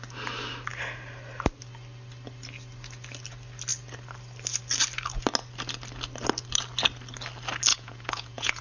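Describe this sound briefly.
Close-miked bubble gum chewing and mouth smacking.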